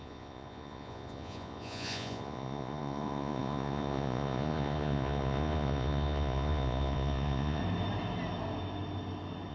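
A diesel locomotive passing close by on the adjacent track, its engine hum and rumble building to a peak about six seconds in, then giving way to the rumble of its coaches rolling past. A brief hiss comes about two seconds in.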